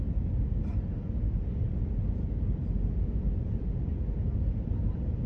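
Steady low rumble of an Airbus A319 airliner's engines and rushing air heard from inside the cabin, with a faint steady hum above it.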